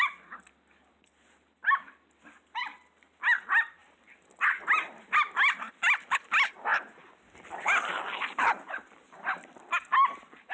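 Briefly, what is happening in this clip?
Small dogs barking and yipping while they play-fight.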